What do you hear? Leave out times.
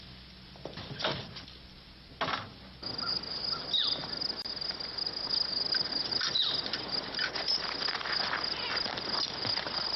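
A few knocks.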